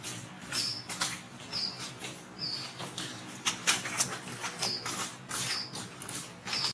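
Dry leaf litter crackling and rustling as macaques shift about on the forest floor, with a bird's short high chirp repeating about once a second. The sound drops out briefly near the end.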